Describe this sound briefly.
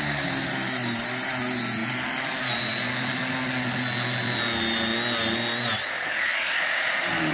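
Angle grinder with a cutting disc cutting through a lifeboat's glass-fibre (GRP) hull, running steadily with a wavering whine as the disc bites.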